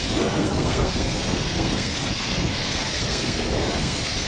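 Typhoon wind buffeting the phone's microphone in a loud, steady rush, over the sound of storm-surge floodwater flowing past.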